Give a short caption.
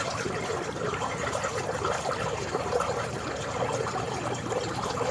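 Water trickling and running along a concrete gutter channel, a steady crackling babble.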